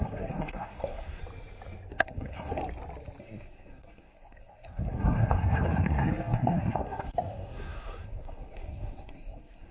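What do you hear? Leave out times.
Underwater rumble of a diver's breathing.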